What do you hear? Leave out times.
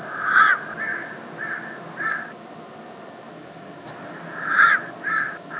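Crows cawing.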